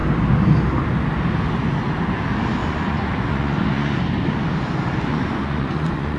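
Steady low outdoor rumble of city background noise, even throughout with no distinct events.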